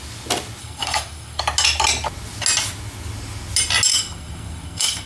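Steel wrenches clinking against the nut and bolt of a bearing installation tool as the nut is turned and tightened, about eight short metallic clinks at an uneven pace over a steady low hum.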